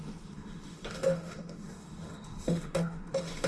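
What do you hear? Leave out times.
Chopped onion pieces pushed by hand off a cutting board into a stainless-steel mixer-grinder jar: irregular light knocks and scrapes with a short metallic ring as the pieces and the board's edge hit the jar.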